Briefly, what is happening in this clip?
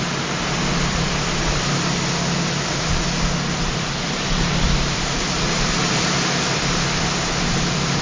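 Steady rushing noise with a constant low hum underneath, unchanging throughout.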